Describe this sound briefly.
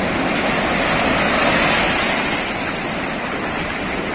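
Ocean surf: a steady rush of breaking waves and foam washing through the shallows.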